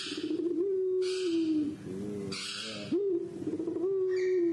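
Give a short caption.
Puter pelung collared dove cooing.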